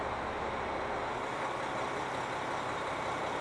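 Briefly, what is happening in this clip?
KiHa 261 series diesel express railcar standing at a platform with its diesel engine idling: a steady engine and machinery hum.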